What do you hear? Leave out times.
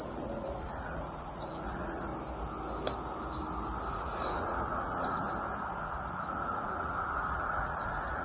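Steady high-pitched drone of insects.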